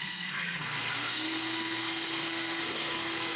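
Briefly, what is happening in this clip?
Personal bullet-style blender motor running on a cup packed too full of frozen cashew and pistachio cubes, a steady whir.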